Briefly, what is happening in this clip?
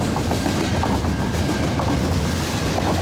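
Double-stack intermodal freight train's container well cars rolling steadily past close by, steel wheels clicking over rail joints, with a faint, steady high squeal from the wheels.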